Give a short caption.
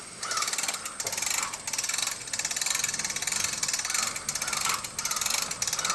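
Hand-cranked boat trailer winch being wound, its ratchet pawl clicking steadily as the strap draws the aluminum boat forward on the trailer.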